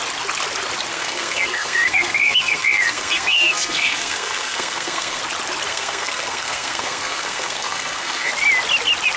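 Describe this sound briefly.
River water flowing with a steady rushing murmur.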